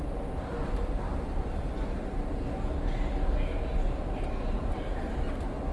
Jingmei Station, Wenshan District - At MRT stations